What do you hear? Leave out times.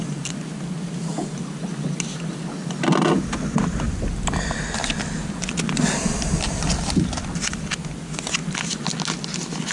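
Fishing tackle being handled by hand.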